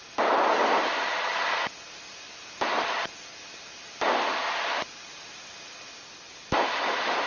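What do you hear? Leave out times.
Aircraft radio static heard through the headset feed.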